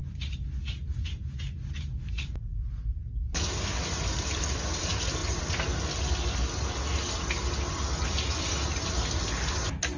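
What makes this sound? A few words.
dog grooming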